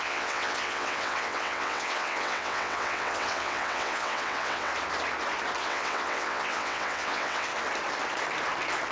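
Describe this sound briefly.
Audience applauding steadily.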